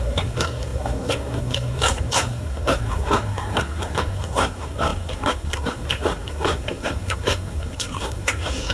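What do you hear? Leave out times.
Close-miked crunching and chewing as a person bites into raw green chili and cucumber, with many sharp crisp crackles and wet mouth sounds.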